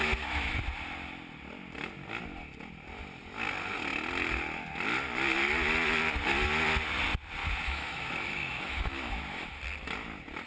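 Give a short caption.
Motocross bike engine revving hard and falling off again and again as the rider accelerates, shifts and brakes around the track, with a few sharp knocks from the bike over the bumps.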